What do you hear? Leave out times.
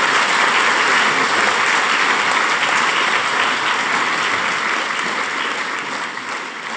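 Audience applauding, starting at once and holding steady.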